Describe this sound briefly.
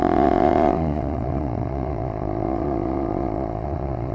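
1998 Honda XR250R's single-cylinder four-stroke engine running as the bike is ridden along, its note shifting with the throttle.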